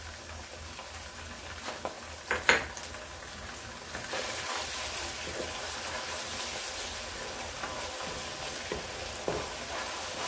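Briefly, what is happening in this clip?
Chopped onions and ginger-garlic paste sizzling in oil in a nonstick pot while a wooden spatula stirs and scrapes them.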